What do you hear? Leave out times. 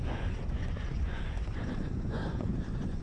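Wind buffeting the camera microphone at speed, mixed with the rattling and knocking of a mountain bike rolling fast over a rough dirt trail.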